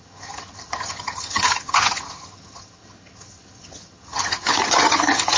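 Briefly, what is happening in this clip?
Plastic cling film being peeled back off a plastic tub by gloved hands, crinkling in bursts.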